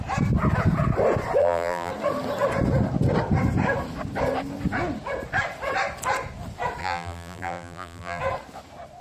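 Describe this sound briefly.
A dog vocalizing in repeated short bursts of barks and whines, over a low rumbling noise from the handheld microphone moving about.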